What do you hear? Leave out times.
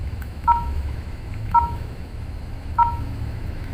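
Nokia 3806 keypad tones: about twenty short two-tone beeps, one for each key press, at irregular intervals as the phone's menus are stepped through.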